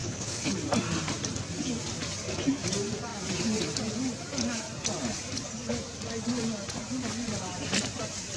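Indistinct human voices murmuring in the background, with a few sharp clicks and rustles scattered through.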